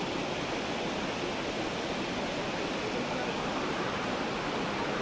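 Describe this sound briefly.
Steady rush of a waterfall, an even hiss of falling water with no breaks.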